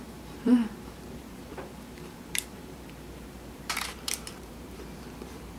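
Crisp crunching bites and chewing of a fried streusel bun with red-bean filling, in a short cluster about three and a half seconds in and once more near the end, with soft ticks and paper rustling between. A brief low hum-like mouth sound about half a second in is the loudest thing.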